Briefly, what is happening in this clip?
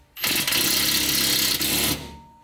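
Cordless impact driver driving a screw through a metal support hook into a steel wall rail.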